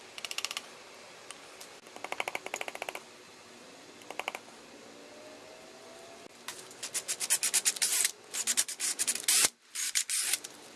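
Small metal hand tool scraping and clicking inside a drilled-out broken screw hole in an outboard powerhead, working at the thin-walled screw remnant. It comes in short bursts of rapid clicks, the longest and loudest run starting about two-thirds of the way in.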